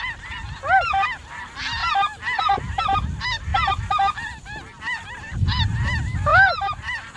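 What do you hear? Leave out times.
A large flock of snow geese calling: a dense, unbroken chorus of short, high honks from many birds at once.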